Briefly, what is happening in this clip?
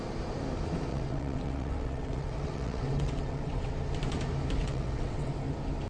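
Engine and road noise heard inside a moving bus: a steady low drone with a low hum.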